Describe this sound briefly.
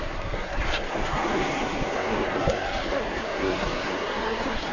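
Small surf waves washing and breaking around a wader's legs in shallow sea water.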